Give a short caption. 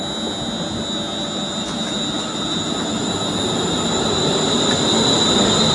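Class 350 Desiro electric multiple unit pulling away and accelerating, its traction equipment giving steady high whines.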